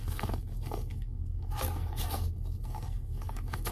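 Handling noise of a fabric zip wallet being turned and opened in the hands: soft rustling with a few light clicks from its zipper and fittings, over a low steady hum.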